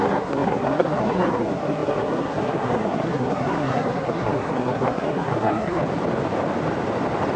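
Steady wind and road noise from a car travelling at about 60 km/h, with wind buffeting the microphone.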